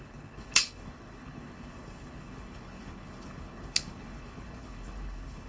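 A small plastic Mini 4WD chassis handled in the hands: light handling noise with two sharp plastic clicks, one about half a second in and another about three seconds later.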